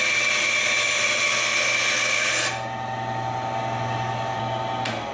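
Rikon 10-3061 benchtop bandsaw with a half-horsepower motor and a coarse blade cutting through 3/4-inch Baltic birch plywood: a loud, bright cutting noise over the steady motor hum. The cut ends under three seconds in, and the saw runs on free with only its hum. A single sharp click comes near the end.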